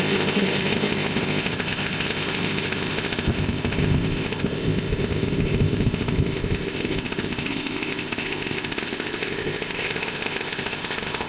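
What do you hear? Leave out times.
Yamaha BWS scooter's small two-stroke engine idling steadily.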